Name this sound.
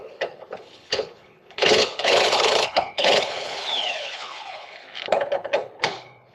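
impact wrench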